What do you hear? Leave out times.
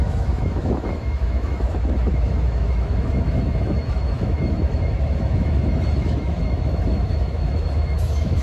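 Union Pacific diesel locomotives of a freight train passing close by, their engines rumbling deep with a thin steady high squeal over them.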